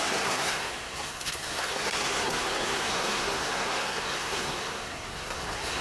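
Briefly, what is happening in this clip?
Sea surf washing on the beach.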